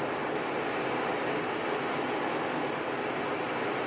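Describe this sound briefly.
Airliner cabin noise in flight: a steady, unbroken rush of engine and airflow noise heard from inside the cabin.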